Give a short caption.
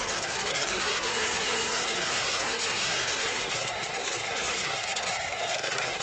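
Dirt bike engine running loud under way, its pitch rising and falling as the throttle opens and eases off.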